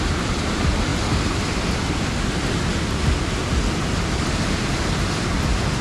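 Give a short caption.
Mountain torrent rushing through a narrow rock gorge: a loud, steady rush of white water.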